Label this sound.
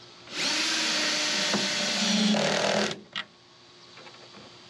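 drill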